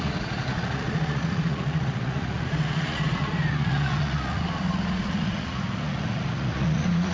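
Engines of a motorcycle, cars and a van running at low speed as they pull away and drive past, a steady low engine hum.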